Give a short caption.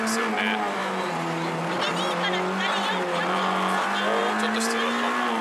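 Honda Integra Type R (DC2) four-cylinder engine running hard, heard from inside the cabin.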